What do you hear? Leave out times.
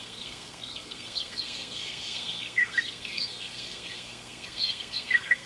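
Birds calling: a busy chorus of high chirps and trills.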